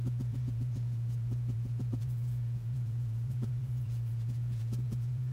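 A steady low hum, with faint soft taps and clicks scattered over it as a glue stick is worked onto small lace daisy appliques.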